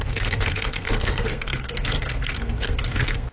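Rapid typing on a keyboard: a dense run of key clicks that stops suddenly about three seconds in.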